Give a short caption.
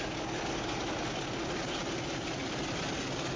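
Class 26 locomotive's Sulzer 6LDA28 six-cylinder turbocharged diesel engine running loud and steady. A thin high turbocharger whistle rises slowly in pitch as the engine works.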